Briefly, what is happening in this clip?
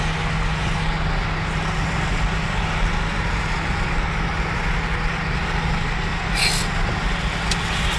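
Car driving at speed, heard from inside the cabin: steady engine hum and road rumble.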